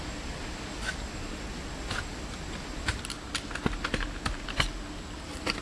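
A hand tool tapping and knocking in quick, irregular strokes, a run of sharp clicks about two and a half to four and a half seconds in, over a steady background hum.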